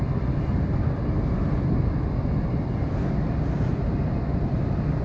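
Passenger train running, heard from inside the carriage: a steady, even low rumble of wheels on track.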